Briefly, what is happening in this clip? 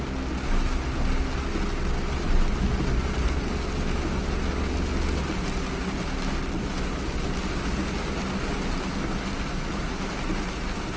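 A car driving through a heavy downpour: a steady hiss of rain and wet road noise.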